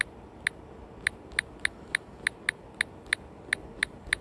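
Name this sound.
phone keyboard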